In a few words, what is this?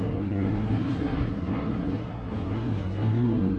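dirt bike engine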